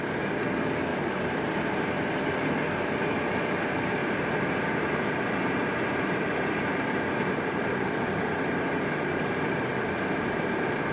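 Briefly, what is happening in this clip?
Clausing Colchester Mascot 1600 engine lathe running under power, its headstock and feed gearing giving a steady mechanical whine.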